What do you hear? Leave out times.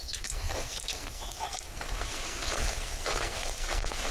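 Hikers' footsteps on a dirt mountain trail, irregular steps and scuffs.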